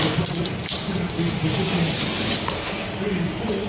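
Metal clicks and clinks of hand tools being handled during work on a car engine: a cluster of sharp clicks in the first second, one more about two-thirds of the way through, and another at the very end.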